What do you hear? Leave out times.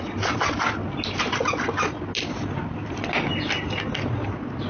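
Mouth sounds of eating fried river snails by hand: sharp sucking and slurping with wet chewing and lip smacks, coming in irregular clusters, some with a brief squeak.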